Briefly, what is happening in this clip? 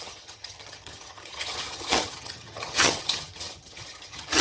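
Plastic parcel wrapping crinkling and rustling as it is pulled open by hand.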